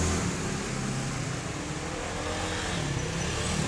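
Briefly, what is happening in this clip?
Motor vehicle engine running close by over a steady rush of street noise.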